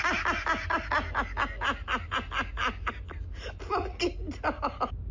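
A person laughing hard in quick repeated bursts, about four a second, loudest at first, then thinning out and stopping shortly before the end.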